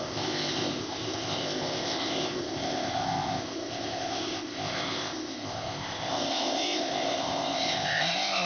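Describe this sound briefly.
Stihl two-stroke chainsaw cutting into a western red cedar log, its engine revving up and down as the throttle is worked through each cut.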